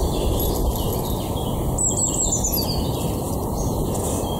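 Small birds chirping: a quick run of high chirps, each falling in pitch, about two seconds in, over steady low background noise.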